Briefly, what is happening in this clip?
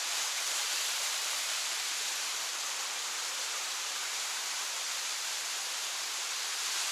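Waterfall running at low water, its cascading flow making a steady, even rush.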